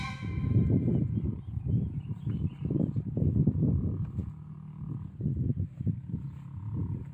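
Wind buffeting the microphone in irregular low rumbling gusts, over the faint steady running of a tractor engine working the field some way off.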